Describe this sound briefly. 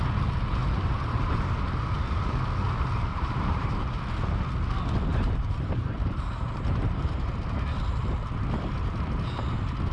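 Wind buffeting the microphone: a steady, heavy rumble with constant background noise and no distinct events.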